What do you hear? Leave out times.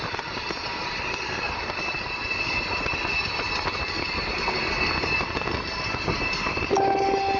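Road and tyre noise inside a moving car, running steadily.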